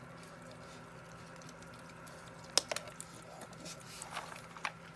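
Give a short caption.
A striped skunk chewing peanuts close up.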